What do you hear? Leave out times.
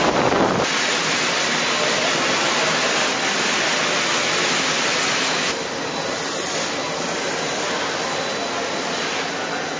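Water spraying from a robotic washing arm's nozzle onto a fighter jet's skin, a steady hiss.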